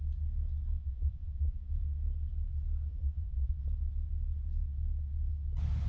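Steady low rumble of the Fast Cat M9 ferry's engines heard inside the passenger cabin under way. About five and a half seconds in it switches suddenly to a loud hiss of wind and sea out on the open deck.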